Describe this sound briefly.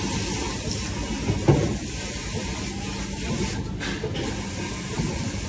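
Pre-rinse spray hose jetting water against the stainless-steel wall of a commercial dish machine's wash tank, a steady hissing spray as food debris is rinsed out.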